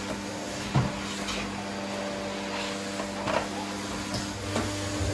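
A few separate light knocks and clicks of household objects being handled, the loudest about half a second in, over a steady low hum.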